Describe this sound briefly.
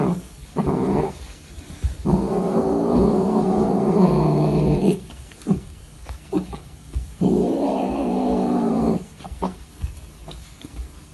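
Scottish fold cats mating.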